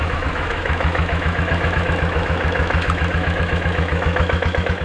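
Royal Enfield Bullet fitted with a single-cylinder diesel engine, running at low speed with a steady, even beat.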